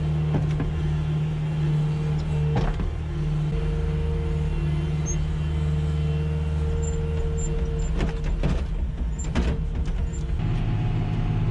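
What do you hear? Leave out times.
Skid-steer loader's diesel engine running steadily, heard from its cab, with its note shifting a few times and occasional clanks.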